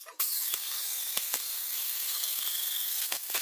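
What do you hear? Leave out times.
Right-angle die grinder with a small sanding pad running at high speed against a bare pressed-steel toy truck panel, a steady high-pitched hiss and whine that stops and starts several times in short breaks.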